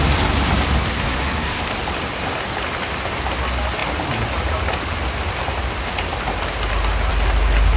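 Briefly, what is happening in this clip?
Steady outdoor background hiss with a low rumble underneath.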